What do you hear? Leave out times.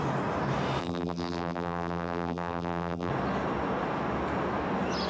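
Steady outdoor rumble with a low hum, and scattered short high chirps.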